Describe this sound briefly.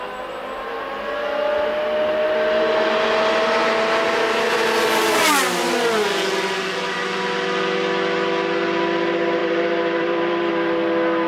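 Historic Formula One racing engines, the Ford Cosworth DFV 3.0 L V8 among them, at high revs.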